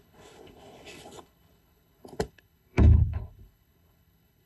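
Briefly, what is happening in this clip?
Fabric bag rustling as a 2014 Mac Mini is taken out of it, a couple of light clicks.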